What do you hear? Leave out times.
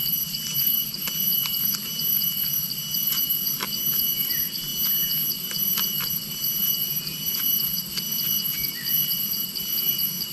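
A chorus of forest insects: several steady, high-pitched tones, one of them a fast trill, held without a break. Faint scattered ticks and rustles sit beneath it.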